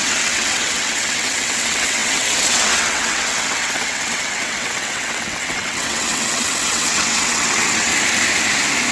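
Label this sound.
rain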